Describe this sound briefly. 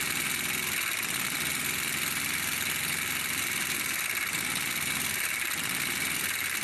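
3D-printed plastic model steam engine running fast on compressed air, a rapid steady chatter of piston strokes and air exhaust, now running in reverse after its reversing lever has been pulled over.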